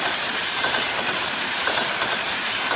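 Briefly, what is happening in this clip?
Passenger coaches of an express train rushing past at speed: a steady rushing roar of steel wheels on rail with rapid clicking over the rail joints and a steady high-pitched whine.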